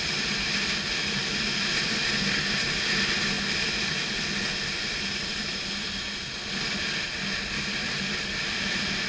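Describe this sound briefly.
BMW F 650 GS motorcycle riding at a steady pace, its engine running evenly under a constant hiss of wind and road noise.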